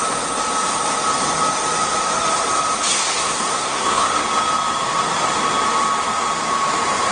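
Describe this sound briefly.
Great Western Railway Class 165 diesel multiple unit pulling away from the platform.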